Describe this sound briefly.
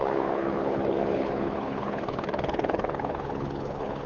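An aircraft flying nearby.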